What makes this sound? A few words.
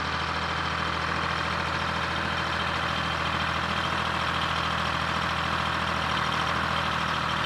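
backhoe engine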